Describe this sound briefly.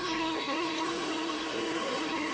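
Table-mounted router motor running at speed with a steady high whine, while a small wooden block is fed into the bit for a stopped cut.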